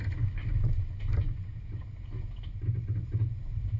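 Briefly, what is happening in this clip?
Low, uneven engine rumble of an off-road 4x4 crawling slowly over rocks, with wind buffeting the microphone.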